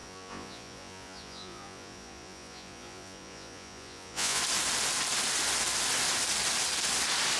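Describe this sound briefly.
Heavy rain.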